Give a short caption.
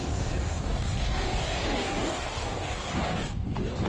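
Wind buffeting an action camera's microphone while snowboarding downhill, mixed with the hiss and scrape of the board's base and edges over the snow.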